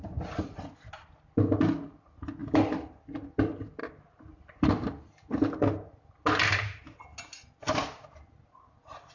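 Objects being handled and set down close to the microphone: a string of short knocks, clatters and rubbing sounds, about a dozen over ten seconds.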